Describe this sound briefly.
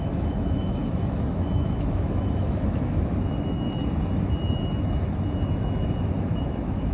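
Steady railway-platform rumble around an electric train, with a thin high-pitched tone that holds most of the time and breaks off now and then.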